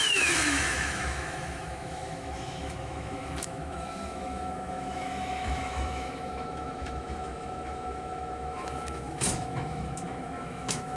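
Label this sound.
hand dryer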